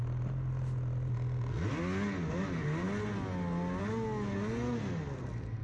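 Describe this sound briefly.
Snowmobile engine revving up and down over and over as the sled is ridden through deep powder.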